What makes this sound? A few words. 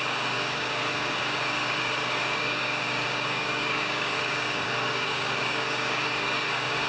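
lawn mower engine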